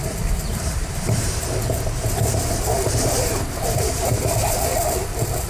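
Wind rumbling on the microphone aboard a moored catamaran, with a few short knocks through it.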